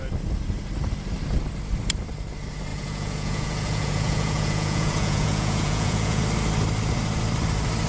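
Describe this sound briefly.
1924 Bullnose Morris Cowley's four-cylinder side-valve engine pulling away from a stop, with the whine of its straight-cut gearbox's intermediate gears. A short rising whine comes first.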